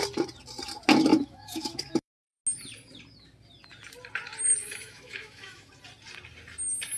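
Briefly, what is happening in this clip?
Horn snail shells clinking and clattering against one another as they are stirred and washed by hand in a basin of water.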